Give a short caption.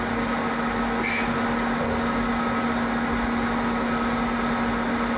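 A pump circulating cleaning solution makes a steady hum with a constant low tone.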